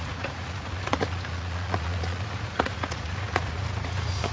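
Rain falling on the plastic sheeting of a super shelter, heard from inside: a steady hiss with scattered sharp ticks of drops, over a steady low hum.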